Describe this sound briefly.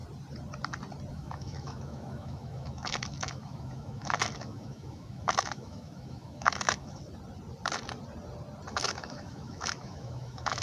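Silicone pop-it fidget toy, its bubbles pushed through one at a time by fingers.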